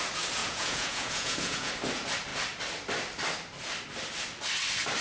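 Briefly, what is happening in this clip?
Paintbrush scrubbing burnt sienna oil paint across a stretched canvas in quick back-and-forth strokes, a continuous scratchy rasp with a couple of brief pauses.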